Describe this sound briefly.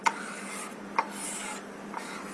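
Metal wax knife scraping and tapping on a block of dental carving wax: a handful of short scrapes and clicks.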